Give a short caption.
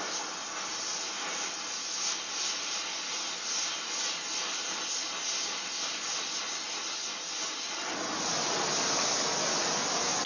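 Oxy-fuel torch flame hissing steadily while it heats a steel tenon end.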